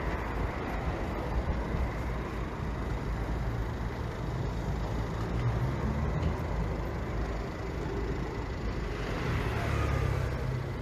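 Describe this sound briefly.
City street traffic: a steady low rumble of road vehicles.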